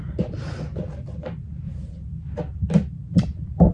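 A run of light, irregular clicks and taps from objects being handled on a desk, ending in one sharper knock.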